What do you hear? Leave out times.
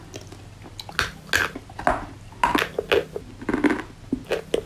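White chalk sticks being bitten and chewed.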